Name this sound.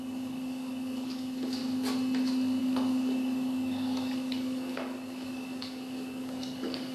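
hum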